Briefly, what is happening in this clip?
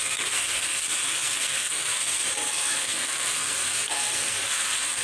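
Raw chicken pieces sizzling in hot oil with ginger in a black wok, steadily frying, while a metal spatula turns them and scrapes and clicks against the pan now and then.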